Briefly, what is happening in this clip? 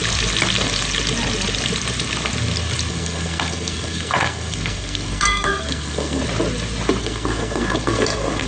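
Chopped garlic and onion sizzling in hot oil in an aluminium pot while a metal spatula stirs and scrapes the pot, with many light scrapes and a few sharp metal clinks, one of them ringing briefly.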